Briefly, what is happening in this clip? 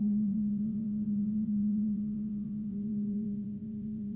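A low, sustained ringing tone from a struck percussion instrument in a contemporary piece for piano and percussion.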